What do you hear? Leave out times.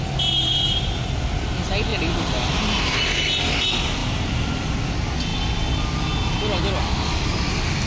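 Steady street traffic noise with background voices.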